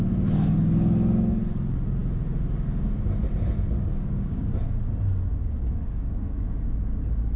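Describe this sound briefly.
Pontiac GTO V8 engine running with a steady low rumble.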